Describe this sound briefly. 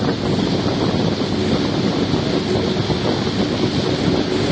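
A boat under way: a steady engine hum with the rush of churning water from the wake, and wind buffeting the microphone.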